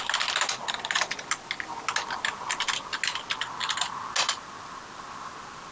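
Typing on a computer keyboard: a quick run of keystrokes for about four seconds, ending in one sharper key press, then the typing stops.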